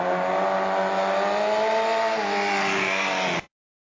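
Handmade mini motorcycle with a 250 cc four-cylinder engine, running at high, steady revs while riding. The pitch rises a little, then drops about two and a half seconds in, and the sound cuts off suddenly shortly before the end.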